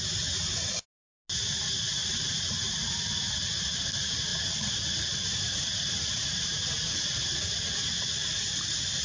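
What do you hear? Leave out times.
Steady, high-pitched drone of an insect chorus in several constant bands.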